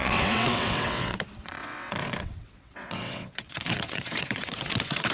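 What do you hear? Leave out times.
A tree creaking and cracking as an elephant pushes it over.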